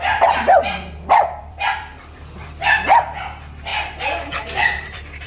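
Pug barking repeatedly: about ten short, sharp barks in quick, uneven runs.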